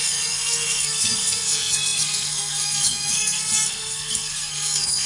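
Electric drill spinning a wire wheel brush against a sheet-steel box, a steady motor hum under the hiss of the wire bristles scouring the metal: it is stripping rust and grime from the steel.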